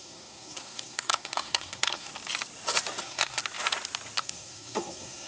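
Scattered light clicks and clinks of handling, irregular and fairly quiet, with no steady machine sound.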